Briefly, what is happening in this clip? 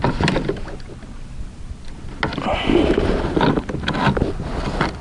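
Clicks and knocks from a kayak's rudder steering lever being worked by hand, with water lapping against the hull. The rudder's steering cable has broken.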